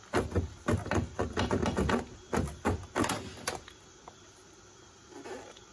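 Stock Toyota Tundra side mirror being rocked and forced off the door, stuck after years in place: a quick run of plastic knocks and rattles that stops about four seconds in, with a couple of clicks near the end.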